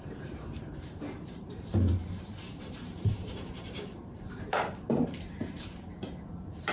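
A handful of separate short thumps and knocks in a small room, the sharpest pair about four and a half seconds in, with quiet room tone between them.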